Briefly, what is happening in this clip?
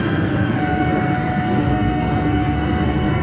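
Electric ducted fans of a radio-controlled Airbus A330 model whining in flight.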